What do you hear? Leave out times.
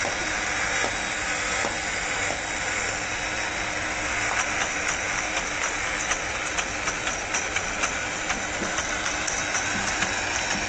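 1962 Charley Weaver Bartender battery-operated tin toy running.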